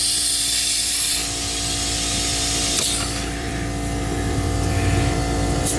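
Air hissing at a car tire's valve stem as it is checked: a loud hiss for about a second and a half, a short one near three seconds in, and brief hisses near the end.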